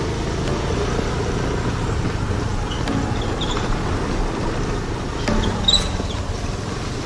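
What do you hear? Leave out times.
Honda Activa scooter's small engine running while its tyres rumble over a rough, broken unpaved road, with occasional jolts.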